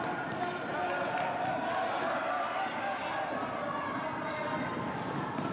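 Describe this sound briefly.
A basketball dribbling and bouncing on a hardwood gym floor during play, under steady overlapping chatter and calls from spectators and players.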